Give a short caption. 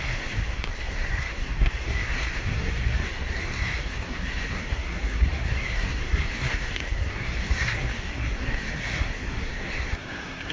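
Water rushing and splashing along the hull of a small sailboat under way, with wind buffeting the microphone.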